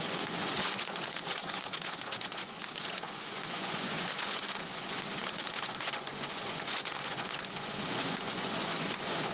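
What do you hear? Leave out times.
Heavy rain pelting a moving vehicle's windshield, heard from inside the cab.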